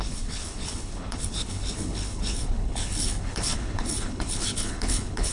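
Chalk writing on a blackboard: a run of short, irregular taps and scratches as letters are written out stroke by stroke.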